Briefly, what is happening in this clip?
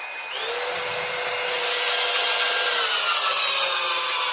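DeWalt XR cordless drill, in low speed and drill mode, driving a large lag screw into a wooden beam with no pilot hole.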